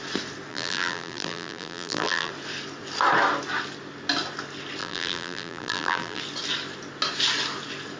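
Soaked rice being stirred into frying vegetables and chicken in a cooking pot: irregular scraping strokes of the spoon against the pot over a light sizzle, with the loudest scrapes at about two and three seconds in.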